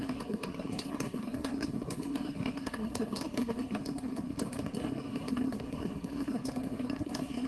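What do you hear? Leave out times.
Thin stream of tap water running steadily from a kitchen faucet into a stainless steel sink, with a cat lapping from the stream, heard as frequent quick light clicks over the water.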